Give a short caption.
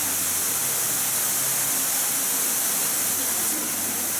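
Steady rushing and splashing of water falling over the rim of an ornamental fountain basin.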